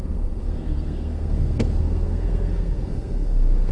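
Steady low engine and road rumble heard from inside a moving car, with a single sharp click about two seconds in. The rumble grows a little louder near the end.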